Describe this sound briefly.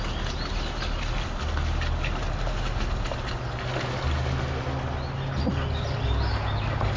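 Outdoor pond-side ambience: a steady low rumble on the microphone under a soft even hiss, with a few faint bird chirps.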